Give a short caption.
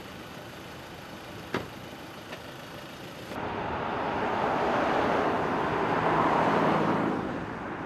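Road traffic.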